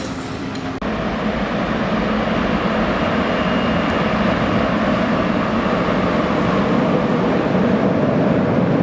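A CP 5600 series electric locomotive approaches through an underground station, hauling Corail carriages, its rumble building steadily louder. It is preceded by a second and a half of a distant Alfa Pendular tilting train passing in the open, with a steady hum, which cuts off abruptly.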